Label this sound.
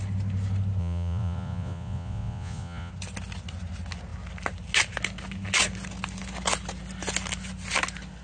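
foil wrapper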